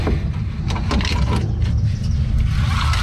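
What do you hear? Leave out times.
Irregular metallic clinks, scrapes and rattles of a filter wrench working on a truck air dryer's cartridge, over a steady low hum.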